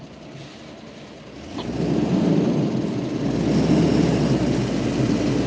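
A motor vehicle's engine rumbling close by. It comes in about one and a half seconds in and then holds steady.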